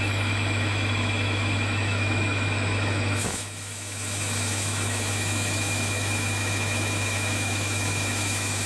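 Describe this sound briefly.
CNC vertical machining centre milling a brake disc held in a chuck: the spindle and cutter run steadily, giving a high tone and cutting noise over a low hum.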